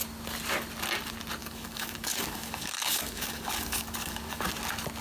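Polymer banknotes rustling and crinkling faintly in short, irregular bursts as they are handled and slid into a wallet pocket, loudest about two and a half seconds in.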